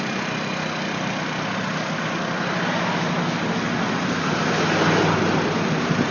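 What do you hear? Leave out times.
Road traffic noise: a steady low engine hum under a constant haze.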